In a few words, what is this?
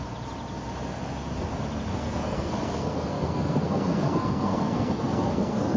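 tram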